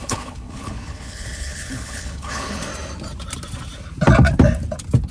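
Rustling and scraping of food cups and packaging being handled, over a steady low rumble, then a cluster of loud knocks and bumps about four seconds in.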